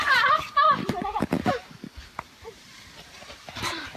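A child's high-pitched wordless cry in the first second, followed by a short run of quick crunching footsteps in snow.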